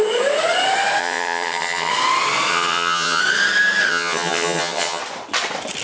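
Brushless outrunner motor spinning up a giant 500 mm 3D-printed PC fan: a whine that climbs steadily in pitch for about four seconds, then drops sharply. Several knocks follow as the fan tips over backwards.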